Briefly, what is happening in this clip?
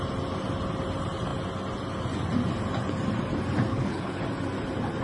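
XCMG XE215BR crawler excavator running, its diesel engine steady under a constant whine, with several sharp metal clanks as the machine works its boom on the trailer.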